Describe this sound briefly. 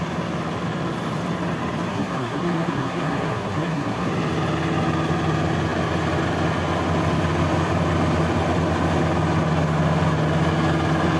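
BIMO 102 rice combine harvester running at work in a paddy field: a steady engine hum over a dense mechanical din.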